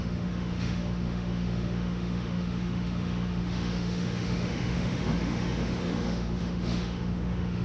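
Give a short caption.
Steady mechanical hum, a low drone made of several even tones that does not change.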